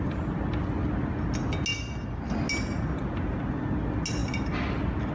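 A metal fork clinks against the neck of a glass milk bottle three times as it pushes lit paper down into the bottle. Each clink rings briefly; the first is the loudest.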